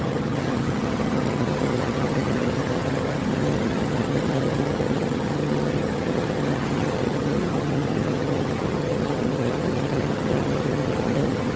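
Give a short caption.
Steady drone of a ship's engines and machinery while under way: a low hum with a couple of steady tones over it.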